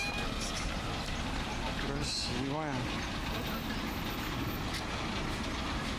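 Steady rumble of street traffic, with a truck among the vehicles.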